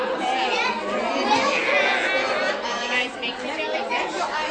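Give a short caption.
Classroom chatter: many children's and adults' voices talking over one another at once, with no single speaker standing out.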